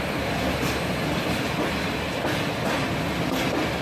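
CFR Regio passenger train running, heard from on board: a steady low rumble with about six uneven sharp clacks as the wheels pass over the track.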